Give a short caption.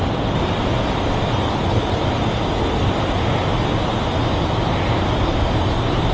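Boeing 787 Dreamliner's jet engines idling as it taxis and lines up on the runway.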